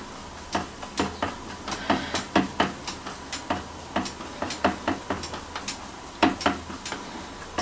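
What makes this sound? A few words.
clicks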